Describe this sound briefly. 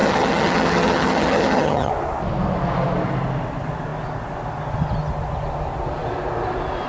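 Pressure washer running, its pump hum and water jet spray loud and steady, starting and stopping abruptly several times.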